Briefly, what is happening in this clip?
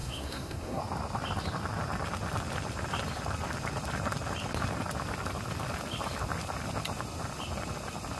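Pot of water bubbling at the boil over a campfire, with scattered crackles and clicks.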